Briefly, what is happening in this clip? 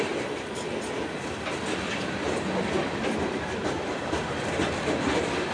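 Loaded coal hopper cars of a freight train rolling past, their steel wheels rumbling and clacking on the rails, with recurring swells.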